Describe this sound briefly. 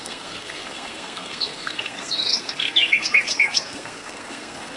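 Common nightingale singing.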